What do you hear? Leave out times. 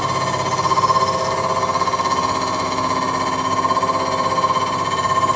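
Milling machine running with a low hum and a sharp click.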